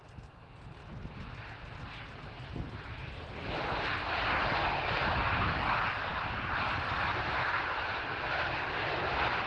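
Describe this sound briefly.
Airbus A319CJ business jet's twin jet engines running as it moves along the runway.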